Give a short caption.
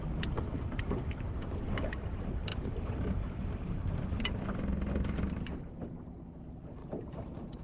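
Small fishing boat's engine running under way.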